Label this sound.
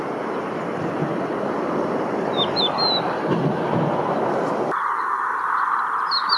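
lark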